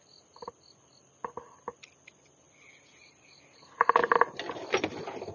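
Soft clicks and handling noise from a fishing rod and baitcasting reel as the bait is let down, with a louder rustling scuffle a little past the middle. A faint, steady high insect chirp repeats about four or five times a second behind it.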